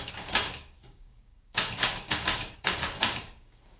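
Old manual typewriter being typed on: keys struck in quick bursts, a cluster at the start and then three short runs in the second half.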